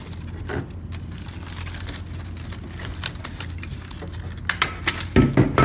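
Scrapbook paper rustling as a paper snowflake is handled, then a handheld stapler clacking through the paper, with a few sharp clicks and two loud strokes near the end.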